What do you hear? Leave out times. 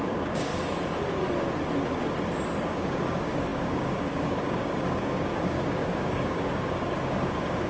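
Inside an articulated diesel transit bus under way: steady engine and road rumble from its Detroit Diesel Series 50 engine and Allison automatic transmission.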